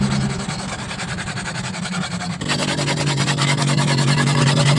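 Coarse whetstone rubbed back and forth along the curved steel blade of an egrek (oil palm harvesting sickle), in quick, even strokes of several a second. Faint at first, then clearly louder from about two and a half seconds in.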